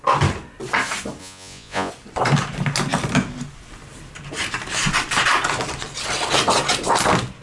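Cardstock and a plastic cutting plate being handled on a tabletop: several short clacks and knocks, with paper rustling and scraping in between.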